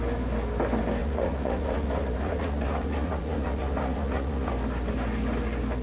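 Silvertip shaving brush working lather on the face: a rapid run of soft, wet swishing strokes, a couple of louder ones about a second in, stopping just before the end.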